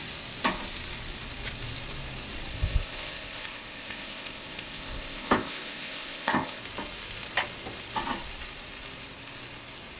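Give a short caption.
Chicken drumsticks sizzling steadily on a charcoal grill grate, with scattered sharp pops and clicks through the sizzle.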